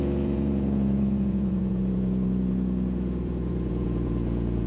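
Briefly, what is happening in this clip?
Detroit Diesel Series 60 engine of a Peterbilt 389 tractor pulling on the road, heard from inside the cab.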